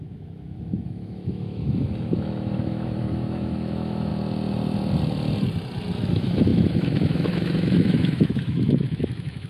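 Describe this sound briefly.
Beta Alp trail motorcycle's single-cylinder four-stroke engine pulling under load up a steep rocky track, growing louder as it approaches, with irregular knocks and crackle over it.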